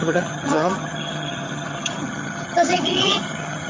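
Two short snatches of conversational speech over steady outdoor background noise.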